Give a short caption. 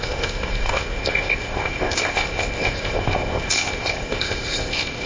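Close-miked eating sounds: spaghetti being chewed, with irregular sharp clicks and scrapes of a metal fork against the plate as the pasta is twirled.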